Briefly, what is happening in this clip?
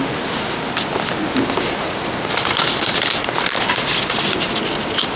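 Small square of origami paper crackling and rustling as fingers fold and crease it.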